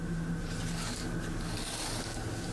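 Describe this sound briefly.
Steady low hum of a car ferry's engines and machinery, heard inside a passenger cabin.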